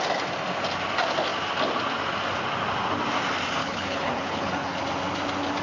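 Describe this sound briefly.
Caterpillar 345CL excavator's diesel engine running hard, with brick and timber rubble crunching and clattering.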